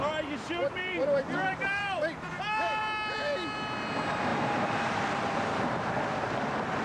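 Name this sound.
human voice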